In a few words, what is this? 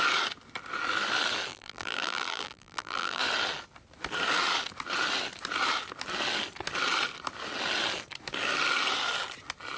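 hand drill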